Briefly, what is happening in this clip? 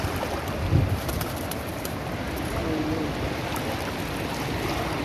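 Steady rush of fast-flowing river water.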